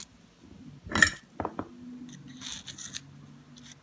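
Small metal clicks and light scraping from a heat-set insert tip and its knurled collar being fitted onto a soldering iron; one sharp click about a second in is the loudest, with a second click just after it.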